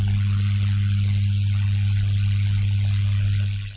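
Steady electrical hum with a low buzz and an even hiss, fading out near the end.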